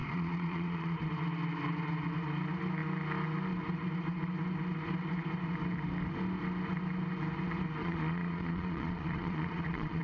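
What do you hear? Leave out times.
Gaui 500X quadcopter's electric motors and propellers humming steadily, heard from the camera mounted on the quad.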